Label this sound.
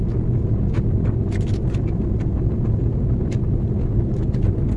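eating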